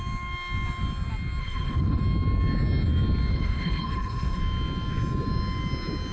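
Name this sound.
model airplane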